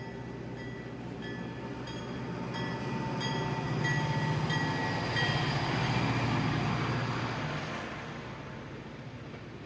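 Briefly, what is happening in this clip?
N scale model freight train running past.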